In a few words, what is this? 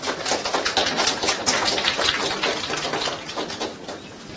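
footsteps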